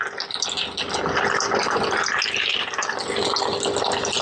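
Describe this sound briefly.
Flour-coated sea bass pieces deep-frying in very hot oil in a wok, sizzling and crackling steadily throughout.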